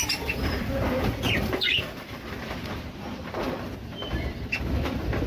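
Budgerigars chirping, with wings fluttering as some of them fly about. A few short, sharp chirps come in the first half, the loudest a little over one and a half seconds in, and then it goes quieter.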